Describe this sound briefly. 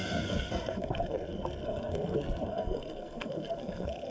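Scuba regulator breathing heard underwater.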